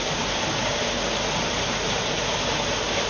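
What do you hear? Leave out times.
Small waterfall running steadily down a rock face.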